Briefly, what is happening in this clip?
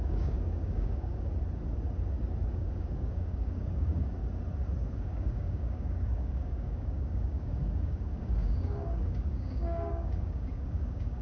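Caltrain commuter train running, heard from on board as a steady deep rumble.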